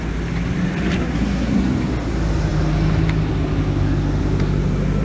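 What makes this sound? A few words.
car engine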